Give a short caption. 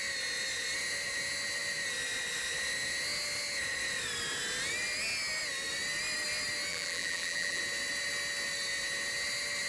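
Brushless motors and propellers of an FPV hexacopter whining steadily in flight.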